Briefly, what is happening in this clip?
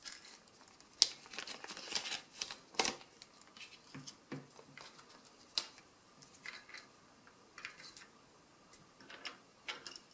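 Small metal and plastic banana-plug parts being handled and set down on a tabletop.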